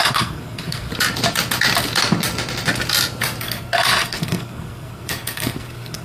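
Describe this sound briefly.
Small plastic toy coins clicking and clattering as they are dropped one at a time into a plastic toy counter.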